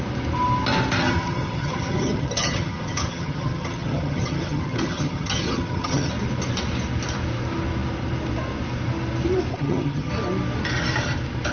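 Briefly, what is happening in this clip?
Wagyu beef and onion sizzling on a steel teppanyaki griddle, with metal spatulas scraping and clicking against the steel now and then.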